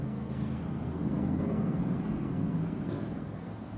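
Steady low hum with several held tones, swelling a little about a second in and easing off near the end.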